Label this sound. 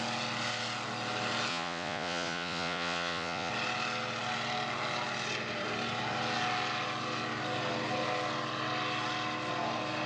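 boat engine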